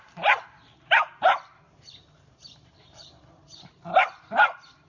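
Puppy barking in short, sharp, high barks: four in quick succession, a pause, then three more.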